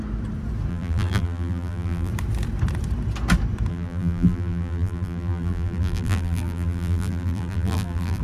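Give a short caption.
Steady low rumble of the Boeing 787-10 airliner cabin, with a handful of short clicks and crinkles as a plastic packet of earphones is handled.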